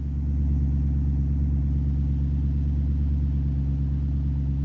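Range Rover V8 idling through a muffler-deleted exhaust: a loud, steady, deep drone that cuts in suddenly at the start and holds without revving.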